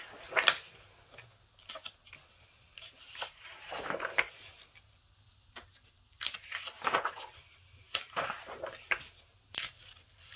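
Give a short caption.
Pages of a paperback coloring book being turned one after another in a flip-through.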